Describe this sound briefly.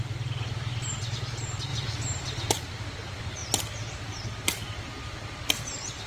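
Outdoor ambience.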